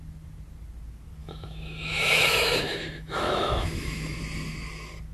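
A person breathing out heavily twice: a louder breath about two seconds in, then a longer, softer one that fades away.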